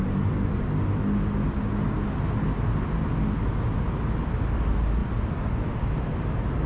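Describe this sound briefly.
Continuous road traffic noise: a steady low rumble with no distinct single events.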